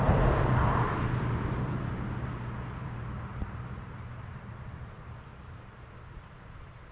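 A car driving past on the road, loudest about half a second in, then fading away over the next several seconds.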